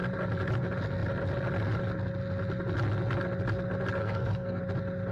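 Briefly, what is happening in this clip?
20-inch Whirl-A-Way pressure-washer surface cleaner running over wet block paving: a loud, steady rush of its spinning high-pressure water jets over a low hum with a constant whine.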